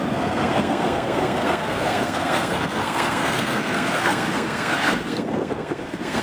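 A bunch of road racing bicycles rushing past close by: a steady whoosh of tyres and moving air, loudest around the middle as the riders go by, over wind on the microphone.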